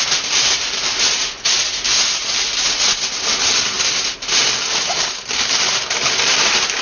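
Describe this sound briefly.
Aluminium foil crinkling and crumpling as hands fold and press it around a piece of meat, wrapping it in two layers. An irregular crackly rustle with brief pauses.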